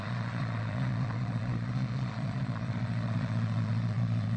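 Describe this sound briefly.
WDM3A diesel locomotive's ALCO V16 engine working hard, a steady low drone with rail noise that grows gradually louder as the train approaches.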